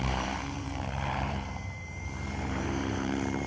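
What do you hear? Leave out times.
Align T-Rex 600 electric RC helicopter flying aerobatics: a steady high whine over the pulsing sound of the main rotor, rising and falling in pitch again and again as the helicopter flips, rolls and swoops past.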